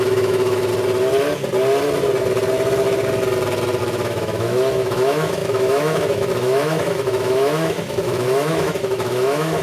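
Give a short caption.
Brabham BT52's BMW M12/13 1.5-litre turbocharged inline-four Formula 1 engine running at a steady idle.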